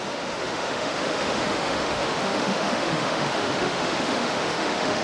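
Creek water rushing steadily over rocks in fast white-water rapids.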